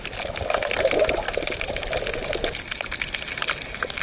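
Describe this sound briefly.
Water heard underwater.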